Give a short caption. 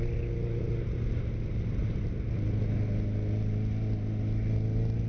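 2006 Suzuki Katana 600's inline-four engine pulling in fourth gear under throttle.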